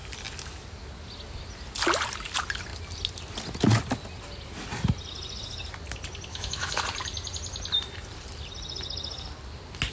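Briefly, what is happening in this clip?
Gloved hands pulling water celery out of a shallow muddy ditch: scattered short splashes and rustles of wet plants in the water.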